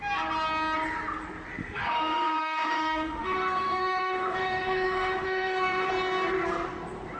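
Indian Railways WAP7 electric locomotive's horn sounding as it approaches: three back-to-back notes, each at a different pitch, the last held for about three seconds.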